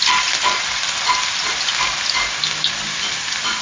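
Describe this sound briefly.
Raw potato slices sizzling and crackling in hot oil in a large metal wok, with louder spells of crackling as more slices are dropped in.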